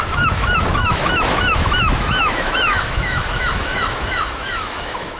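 A flock of birds calling over and over, several short calls a second that rise and fall in pitch, gradually fading out.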